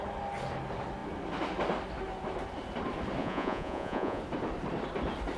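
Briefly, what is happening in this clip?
Electric commuter train running, heard from inside the passenger car: a steady hum and rumble.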